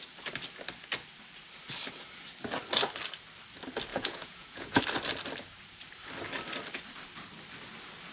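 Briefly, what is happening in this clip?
Metal drive chains from a sawmill's mast and power feed clinking and rattling as they are handled and laid in automatic transmission fluid to soak. Scattered light clicks and knocks.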